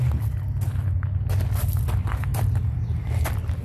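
Pea gravel crunching and shifting in irregular small clicks, over a steady low rumble.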